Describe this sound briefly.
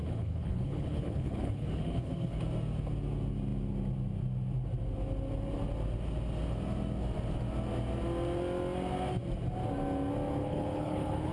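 Triumph TR7's Rover V8 engine heard loud from inside the stripped race-car cabin, revving hard through the gears on track.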